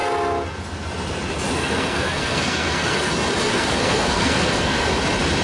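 A diesel freight locomotive's air horn sounds a chord and cuts off about half a second in. Then a string of loaded freight cars rolls past close by through the crossing, the wheels rumbling on the rails and growing louder.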